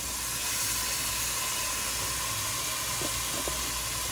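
Beef steak sizzling steadily in hot olive oil in a Neoflam frying pan, just after being laid in.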